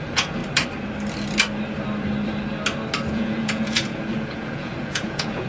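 Click-type torque wrench working the cylinder-head bolts of a Briggs & Stratton engine to their final torque of 16 foot-pounds. A few sharp, separate clicks come at irregular intervals over a steady low hum.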